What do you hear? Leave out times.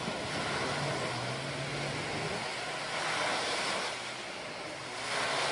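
Small surf breaking on a sandy beach.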